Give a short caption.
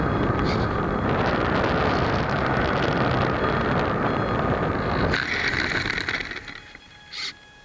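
Apprentice S 15e RC trainer plane's brushless electric motor and propeller running with a steady rush of air as it lands and rolls out on grass.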